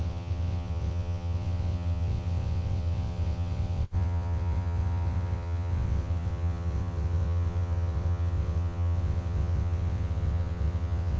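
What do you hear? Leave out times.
Cessna 150's four-cylinder Continental O-200 engine and propeller droning steadily, a loud low hum heard from inside the cabin.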